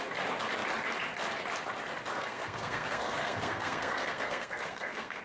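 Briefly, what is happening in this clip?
Audience applauding.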